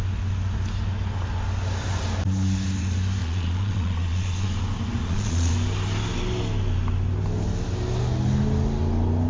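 Ram 1500 pickup's engine and Mopar cat-back exhaust running under way, heard inside the cab. The pitch climbs steadily as the truck accelerates, then drops sharply near the end.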